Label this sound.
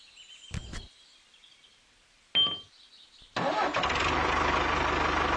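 tractor engine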